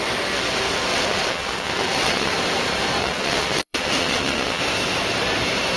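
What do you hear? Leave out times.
Multirotor camera drone's propellers spinning, a loud steady whoosh.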